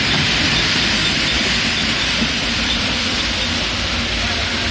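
Belt-driven muri (puffed-rice) roasting machine running steadily while making puffed rice: a constant low hum under an even hiss.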